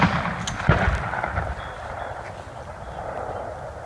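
A single sharp shotgun bang about a second in, with a short echoing tail, followed by low steady outdoor background.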